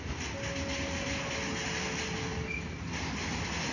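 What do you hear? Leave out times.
Freight train wagons rolling past: a steady rumble with the clickety-clack of wheels over the rail joints. A brief two-note tone.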